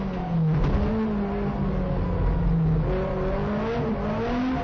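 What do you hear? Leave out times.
Honda Civic Type R rally car's four-cylinder engine heard from inside the cabin, running hard at high revs.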